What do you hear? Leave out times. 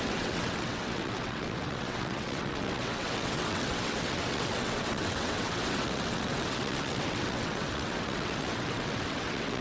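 A hotliner's electric motor and propeller run with a steady whine.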